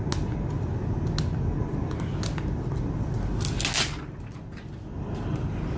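Thin protective plastic film being picked at and peeled off the back of a new smartphone: a few faint fingernail clicks, then a short, loud plastic crinkle a little after three and a half seconds in.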